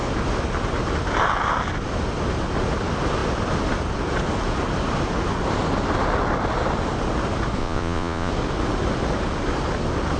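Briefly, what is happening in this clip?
Motorcycles at expressway speed: a steady engine drone and wind rush.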